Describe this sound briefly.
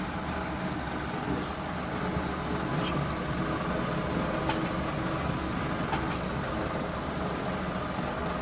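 Steady hum of an electric rig running: the generator unit's driving motor.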